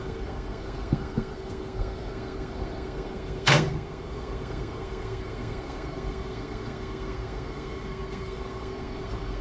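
Steady machine hum from a Tormach 1100M CNC mill standing by, not cutting, with a single loud sharp knock about three and a half seconds in. From the knock on, a second, higher steady tone joins the hum.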